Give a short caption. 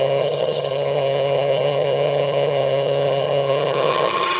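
Small workshop power tools running in stretches with near-quiet gaps between.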